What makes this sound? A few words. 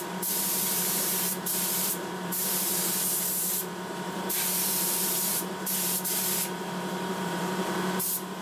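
spray paint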